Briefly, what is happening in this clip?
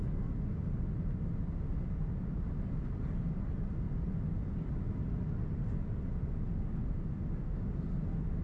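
Steady in-flight cabin noise of a Boeing 787-9 Dreamliner heard from a window seat over the wing: a constant low rush of airflow and GEnx-1B turbofan engine noise.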